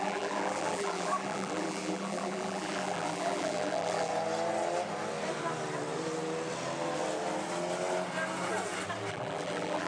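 Race car engines revving up and down as cars power around a dirt autocross track.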